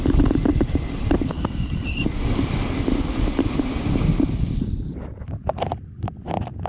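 Luge sled runners sliding over packed snow, a steady scraping rumble with wind on the microphone. About four and a half seconds in it dies down as the sled slows to a stop, leaving a few short scuffs and knocks.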